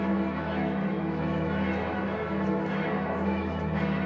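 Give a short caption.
Frankfurt's Großes Stadtgeläut (Great City Peal): many large church bells, the Kaiserdom's among them, ringing together in a dense, unbroken wash of overlapping tones.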